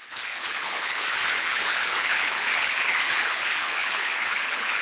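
Audience applauding, a dense steady clatter of many hands clapping that swells within a moment to a level hold.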